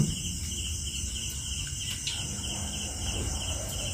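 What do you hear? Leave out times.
Crickets chirping steadily in the background, a fast, even trill.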